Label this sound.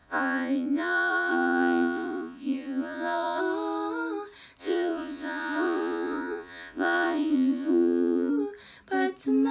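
puppy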